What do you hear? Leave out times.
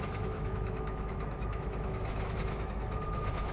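Steady low rumbling drone with a few held tones.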